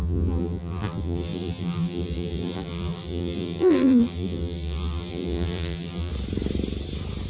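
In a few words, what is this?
cat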